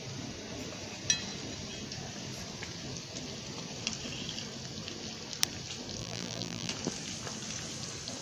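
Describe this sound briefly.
Egg curry gravy simmering in a metal kadhai, a steady bubbling hiss with a few scattered sharp clicks and pops, while eggs poach in it.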